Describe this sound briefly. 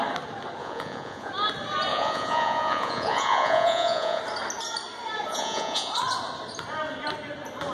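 Basketball dribbled on a hardwood gym floor, its bounces echoing in the hall, over the voices of players and spectators.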